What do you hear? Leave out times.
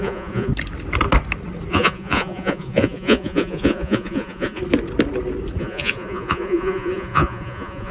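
A person biting and chewing lumps of chalk, with many sharp crunches and cracks over softer chewing.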